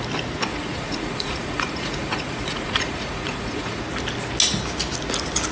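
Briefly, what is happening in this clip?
A person chewing a mouthful of noodles close to the microphone, with a few sharp clicks scattered through.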